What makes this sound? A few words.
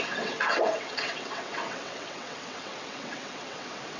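dishwasher drain pump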